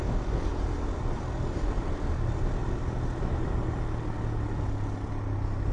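A TVS Raider 125's single-cylinder four-stroke engine running steadily while the bike is ridden, with wind rushing over the microphone. The engine note rises a little about two seconds in.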